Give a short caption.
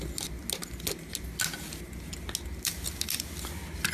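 Plastic action figures handled and posed by hand: scattered sharp clicks and snaps of plastic parts and joints, with a few short scraping rubs, over a steady low hum.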